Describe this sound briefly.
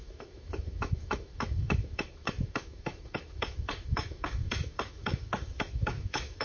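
A hand tool cutting into a wooden stick.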